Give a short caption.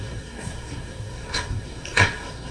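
Close, wet chewing and mouth sounds of a person eating scrambled eggs, scrapple and home fries, broken by irregular sharp clicks and taps, some from a metal fork on the plate.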